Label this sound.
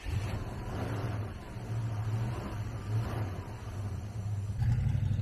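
car engine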